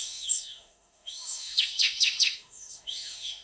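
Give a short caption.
Bar-winged prinia (ciblek) singing.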